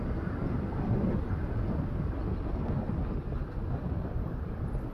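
Steady wind noise on the microphone of a moving motorcycle, a low rushing sound with road noise beneath it.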